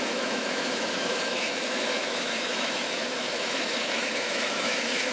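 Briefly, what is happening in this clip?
Eurocopter EC135 air-ambulance helicopter running on the ground with its rotor turning.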